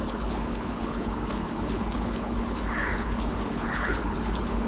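A crow cawing twice, about a second apart, in the second half. Under it, faint crackling clicks from a hand patting vada dough flat on a plastic sheet, and a low steady hum.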